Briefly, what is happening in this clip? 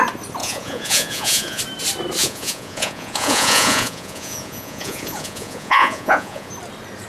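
A dog barking.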